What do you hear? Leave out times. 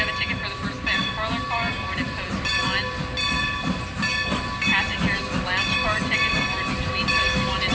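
Steam locomotive and its passenger coaches rolling slowly into the station, growing louder as they near.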